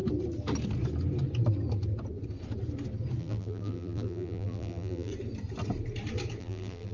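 Ferozepuri pigeons cooing steadily, with a few short clicks.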